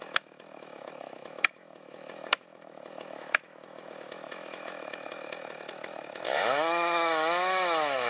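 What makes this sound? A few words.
chainsaw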